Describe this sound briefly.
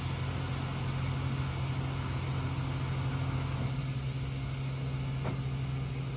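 Mori Seiki MV-40M vertical machining center running, with a steady low hum.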